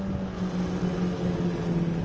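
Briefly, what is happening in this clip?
A 1000 cc superbike engine running hard at race pace.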